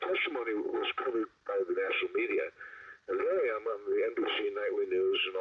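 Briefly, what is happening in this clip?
Speech only: a person talking continuously with short pauses, the voice sounding thin, like a phone or radio line.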